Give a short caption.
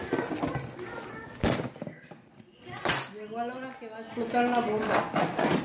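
A cardboard shipping box being opened by hand: stuffed packing paper rustles and tears.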